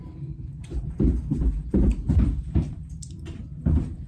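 Irregular soft clicks and knocks of wooden chopsticks and a plastic takeout sushi tray being handled as a piece of sushi is picked up, starting about a second in.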